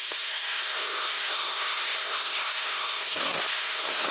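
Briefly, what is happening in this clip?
Chainsaw running under load as it cuts into a log.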